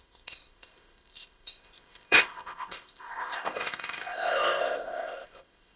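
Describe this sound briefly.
Small objects handled on a wooden tabletop.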